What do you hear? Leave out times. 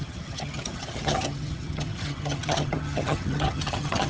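Bamboo pole knocking and creaking against a wooden bending jig as it is levered to straighten it, with irregular sharp knocks and a few short squeaks over a low steady rumble.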